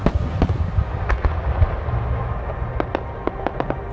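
Aerial firework shells bursting: a loud bang right at the start, several more bangs over the next second and a half, then a run of separate sharp cracks about three seconds in.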